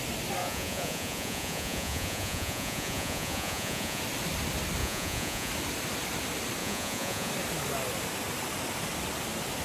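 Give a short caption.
Steady rush of waterfalls cascading into a lake.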